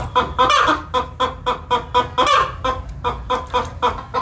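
Chickens clucking in a rapid run of short clucks, about four or five a second, with a louder, fuller call about a second in and another about halfway through.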